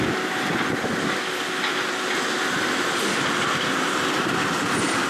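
New Holland T7.245 tractor's six-cylinder diesel running steadily as it pulls a Massey Ferguson 2290 large square baler, with the baler's mechanism clattering and knocking unevenly.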